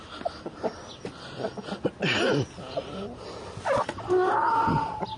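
Chickens clucking and calling, with a loud short call about one and a half seconds in and more calls about three and a half to four and a half seconds in.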